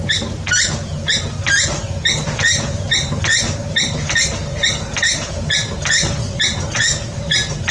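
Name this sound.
potter's wheel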